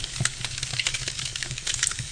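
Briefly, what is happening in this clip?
Wood fire burning in a fireplace: logs crackling steadily with frequent sharp snaps over a soft hiss.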